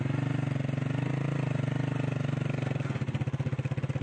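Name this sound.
motorcycle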